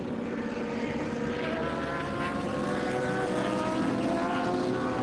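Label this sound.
motorcycle engine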